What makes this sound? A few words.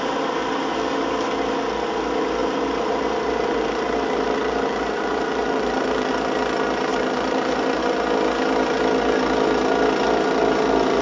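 snow thrower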